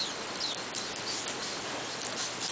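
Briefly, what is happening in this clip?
African pygmy hedgehogs shifting on fleece bedding while mating: faint scattered clicks and scratching.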